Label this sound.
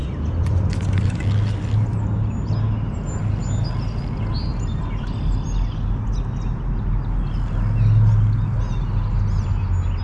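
fishing reel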